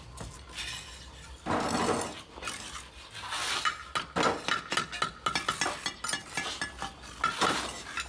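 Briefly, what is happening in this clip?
Steel bricklaying trowel clinking and scraping against bricks and mortar in irregular taps, some in quick runs.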